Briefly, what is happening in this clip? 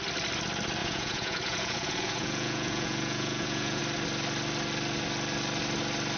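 Craftsman Eager 1 edger's small 3.8 hp Tecumseh single-cylinder engine running just after starting.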